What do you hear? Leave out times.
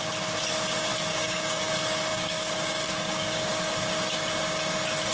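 Electric glass crusher running with its shop-vacuum dust collection, as art glass is fed in and crushed into frit.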